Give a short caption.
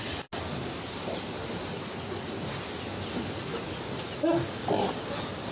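Pigs calling.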